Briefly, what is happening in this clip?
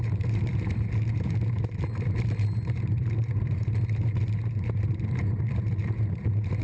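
Mountain bike riding noise picked up on a camera carried by the rider: a loud, steady rumble of wind and tyres on the trail.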